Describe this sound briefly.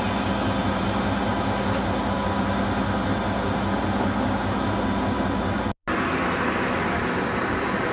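A ČD class 854 diesel railcar heard from the driving cab, rolling at low speed. Its engine and running gear make a steady running noise with a constant hum.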